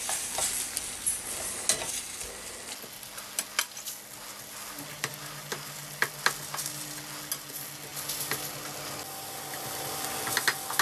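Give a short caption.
Ground venison sizzling in a stainless steel skillet on a gas stove while a plastic spatula stirs and scrapes it, with repeated clicks of the spatula against the pan.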